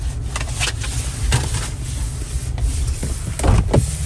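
Rubbing and rustling of a handheld phone being moved around inside a car's cabin, over a steady low rumble, with scattered clicks and a loud knock near the end.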